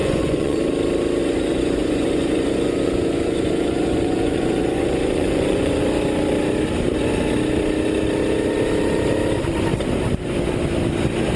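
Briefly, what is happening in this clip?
Racing kart engine heard up close from the onboard camera, running hard.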